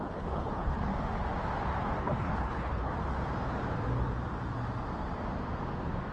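Steady road-traffic noise, a continuous rumble and hiss of passing vehicles with no single event standing out.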